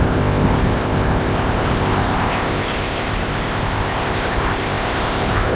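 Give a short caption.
Ocean surf washing and breaking in the shallows, with wind buffeting the microphone; the wash swells and eases a few times.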